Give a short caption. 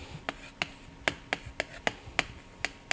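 Chalk clicking and scratching on a chalkboard as a graph is drawn.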